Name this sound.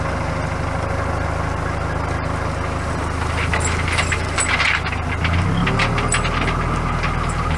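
tractor engine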